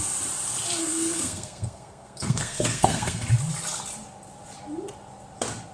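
Kitchen tap running water into a stainless steel kettle, shut off about a second in. Then a few metal knocks and clatters as the kettle is handled at the sink.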